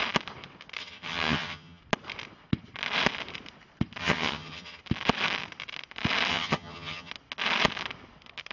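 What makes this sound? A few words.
firework cake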